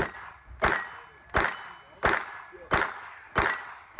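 Seven handgun shots in steady succession, about 0.7 s apart. Each is followed by the high ring of a steel plate target being hit.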